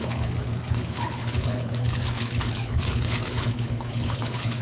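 Parcel packaging rustling and crinkling as it is opened by hand, a scatter of light clicks and crackles over a low steady hum.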